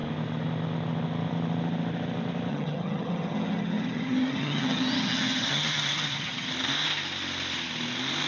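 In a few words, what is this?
tractor engine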